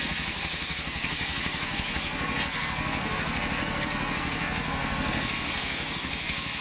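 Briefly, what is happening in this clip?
Large belt-driven table circular saw ripping a waru log lengthwise, driven by a single-cylinder diesel engine running steadily; the cutting noise shifts a few times as the log is pushed through the blade.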